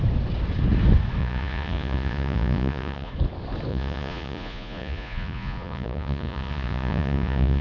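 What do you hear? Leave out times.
Wind rushing over the microphone of a skier moving downhill, with skis scraping and chattering over choppy, chopped-up snow.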